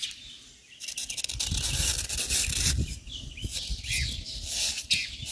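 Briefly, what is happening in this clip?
A thin metal blade scraping and slicing through damp packed sand, in irregular gritty strokes as crumbs fall away.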